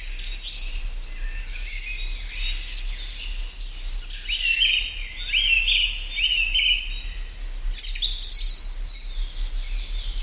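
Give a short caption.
Many small birds chirping in quick, short, overlapping chirps throughout, over a steady low hum.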